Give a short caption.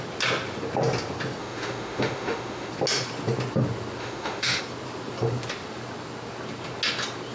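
M6 screws and small metal parts handled and fitted by hand into an aluminium extrusion frame: scattered, irregular light clicks and taps.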